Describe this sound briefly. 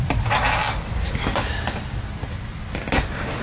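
Cardboard box being handled on a table: faint rubbing and scraping against the cardboard.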